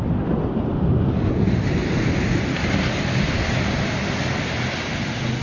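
Small sea waves breaking and washing up a sandy beach, the surf hiss growing about a second in, with wind buffeting the microphone.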